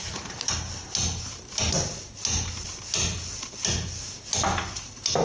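Hammer striking a metal brake-line retaining clip on a strut bracket, sharp metallic taps about once every two-thirds of a second, to drive the clip into place.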